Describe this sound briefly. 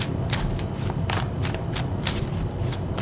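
A tarot deck being shuffled by hand, overhand, as cards are slid from one hand into the other.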